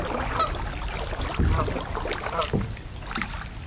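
Kayak paddling on choppy water: paddle blades dipping and splashing, water slapping the hull, over a low wind rumble. There are two louder low thuds, about one and a half and two and a half seconds in.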